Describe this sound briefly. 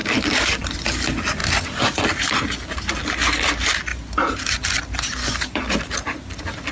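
Paper rustling and crinkling as hands fold, crease and tuck modular origami paper units, a quick irregular run of short rustles with no pauses longer than a moment.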